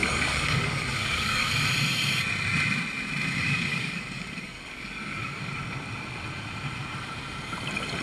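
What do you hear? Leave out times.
A scuba diver breathing through a regulator underwater.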